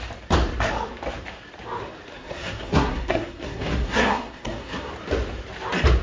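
Irregular thuds of kicks and punches landing during full-contact kyokushin karate sparring, about half a dozen blows, the heaviest near the middle and end.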